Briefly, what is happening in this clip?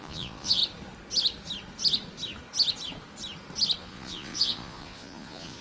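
A bird chirping.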